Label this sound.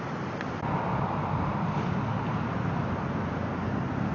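rushing noise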